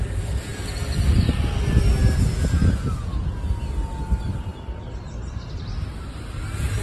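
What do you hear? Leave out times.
Electric E-flite Air Tractor RC model airplane flying overhead: its motor and propeller give a faint whine that slides up and down in pitch as the plane moves about the sky.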